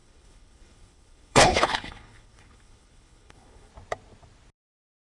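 A single suppressed rifle shot from a 6.5 Grendel AR-style carbine about a second in, with a short ring-off. It is followed by a couple of faint clicks, then the sound cuts off suddenly.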